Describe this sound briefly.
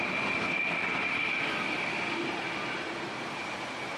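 Japan Airlines Boeing 787-8's GEnx turbofan engines at takeoff power on the takeoff roll, a deep jet rush with a steady high fan whine.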